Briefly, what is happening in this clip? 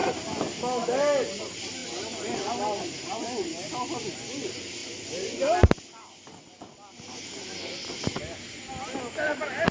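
Ringside crowd shouting and calling out over one another, with a few thumps.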